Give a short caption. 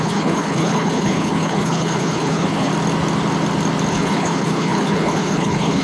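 Sawmill machinery running steadily, the big circular head saw spinning and the belt conveyor moving, a constant hum.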